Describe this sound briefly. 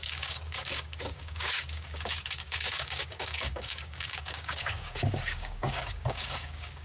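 Sticky lint roller run back and forth over a fabric pouch.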